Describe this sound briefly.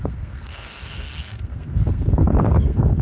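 Fishing reel being cranked with fast, rapid ticking while it hauls a big yellowfin tuna on rod and line.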